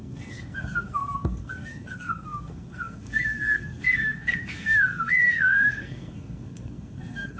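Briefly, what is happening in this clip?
A person whistling a tune in short phrases, a single clear wavering note line, with a few light knocks of a knife on a wooden cutting board as cheese is sliced.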